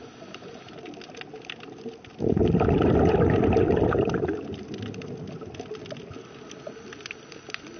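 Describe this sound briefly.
A scuba diver's exhaled air bubbling out of the regulator, heard underwater.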